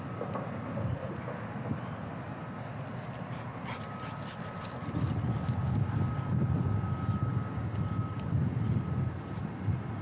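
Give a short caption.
Two dogs play-fighting.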